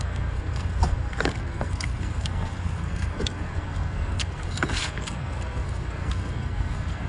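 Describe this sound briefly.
Boiled crab shells being cracked and broken apart by hand while eating: irregular sharp cracks and clicks over a steady low rumble.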